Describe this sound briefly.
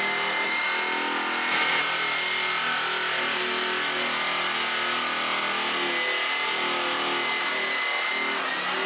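A handheld drum-type power polisher runs steadily with a high motor whine as it is worked over a bare aluminum boat hull, smoothing out wire-brush swirl marks to prepare the metal for paint.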